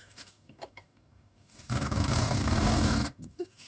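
Craft knife and hands handling corrugated cardboard: a steady scraping rub about two seconds in, lasting about a second and a half, then a short tick near the end as the blade meets the steel ruler.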